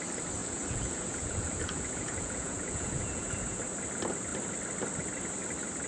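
Steady high-pitched insect drone from the forest over a low idling engine rumble, with two brief sharp clicks about one and a half and four seconds in.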